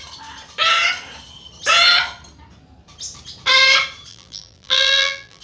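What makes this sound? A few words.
parrot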